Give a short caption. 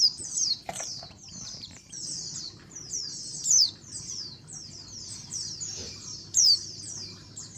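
White-eyes (pleci) chattering: a dense, unbroken twittering of a flock of white-eyes.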